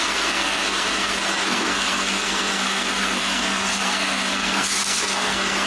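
Robot vacuum cleaner running with a steady whirring hum, and a short, louder rattle about five seconds in.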